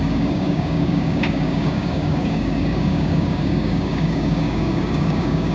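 JCB backhoe loader's diesel engine running steadily under load as the backhoe arm lifts a bucket of soil, with one brief click about one and a half seconds in.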